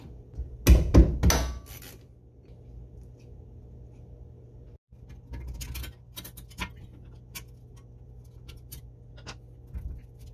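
Socket ratchet clicking in quick bursts as the brake caliper bolts are turned out, followed by scattered light metallic clinks and scrapes as the rusty caliper is worked loose from its bracket.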